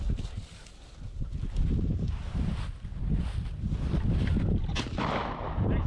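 Walking through dry, matted field grass, with rustling and wind rumbling on the microphone. A single sharp crack sounds about five seconds in.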